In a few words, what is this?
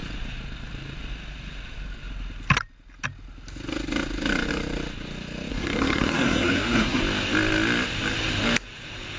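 dirt bike engine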